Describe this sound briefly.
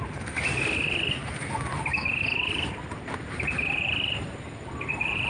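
An unseen animal calling over and over.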